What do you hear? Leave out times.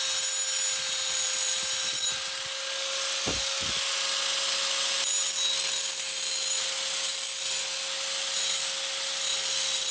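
Electric angle grinder running with a steady high whine, its wheel grinding the edge of a metal garden tool to sharpen it. The hissing grind rises and falls as the work goes on.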